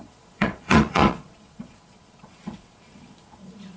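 Mallet striking a small round hand punch down through leather: three sharp knocks in quick succession about a second in, then a couple of faint taps.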